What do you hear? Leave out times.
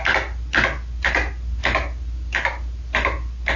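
Typing on a TRS-80 Model III keyboard.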